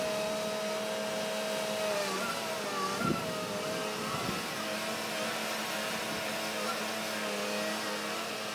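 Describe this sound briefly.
Wheeled log loader's engine and hydraulics running steadily with a whining tone as the grapple swings logs.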